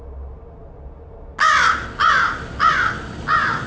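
A crow cawing: about five caws in quick succession, beginning about one and a half seconds in.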